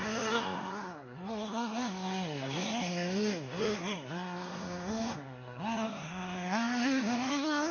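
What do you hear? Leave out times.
Nitro RC truck's small two-stroke glow engine revving up and down as the truck is driven, its pitch rising and falling with each burst of throttle.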